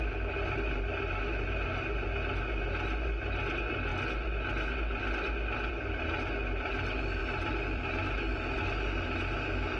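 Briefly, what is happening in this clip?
Pulling tractor's engine running steadily, heard close up from on the tractor.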